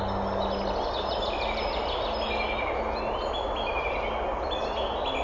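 Forest stream rushing steadily over rocks, with a songbird singing repeated phrases of short notes that step up and down in pitch. A low steady hum fades out about half a second in.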